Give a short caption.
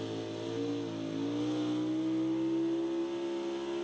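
Lifted Chevrolet mega truck's engine held near full throttle while it pulls a weight-transfer sled.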